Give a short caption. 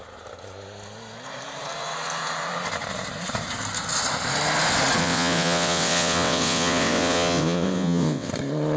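Rally cars at full throttle on a gravel stage.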